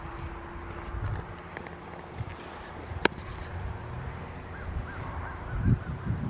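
Outdoor background with a steady low rumble. There is a sharp click about three seconds in, and a bird calls a quick series of short notes in the second half.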